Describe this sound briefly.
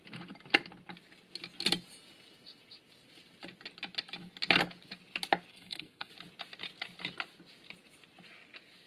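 Irregular light metal clicks, clinks and taps from a JATCO JR710E automatic transmission's clutch drum and planetary assembly being handled and stacked together by gloved hands, with a few sharper knocks as parts seat.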